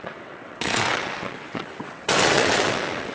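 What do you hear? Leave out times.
Aerial fireworks shells bursting.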